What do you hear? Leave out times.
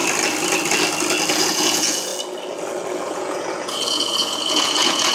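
Drill press running a 5/8-inch end mill that side-cuts plastic cutting-board material, a continuous rattling chatter of the cutter biting the plastic.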